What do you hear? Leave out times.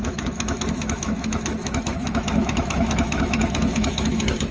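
Race car engine running loud and steady with a fast pulsing beat.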